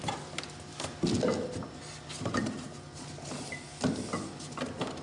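Rubber drive belt being worked by hand off a snowmobile's clutch sheaves, with several light knocks and scrapes of belt and hands against the metal clutches.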